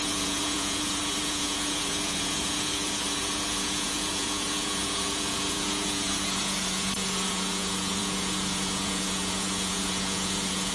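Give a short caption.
Vacuum-suction gantry horizontal band saw running steadily as its blade cuts through a wide panel: a constant machine hum with a low tone under an even hiss of cutting.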